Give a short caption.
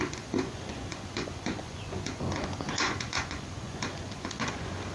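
Firewood burning inside a popcorn-tin wood stove, crackling with faint, irregular sharp pops.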